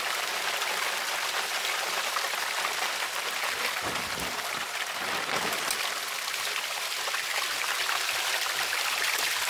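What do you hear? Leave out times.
Steady rain falling.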